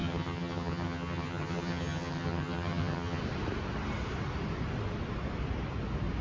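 Steady rumble of city road traffic heard from an elevated rail platform, with no train arriving.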